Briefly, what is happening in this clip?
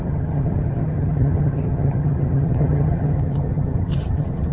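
Mercedes-Benz S-Class saloon driving on the road: a steady low rumble of road and tyre noise, broken by several abrupt cuts, with brighter rushing stretches in between, and ending suddenly.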